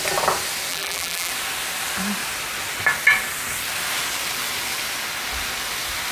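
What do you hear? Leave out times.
Pork, vegetables and kimchi sizzling steadily in a hot frying pan as steamed rice is added and stirred in with a wooden spatula and chopsticks. A few short scrapes and knocks of the utensils against the pan.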